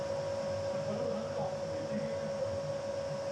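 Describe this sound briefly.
Fujifilm page-developing machine running through a job: a steady whir with a constant hum tone over it.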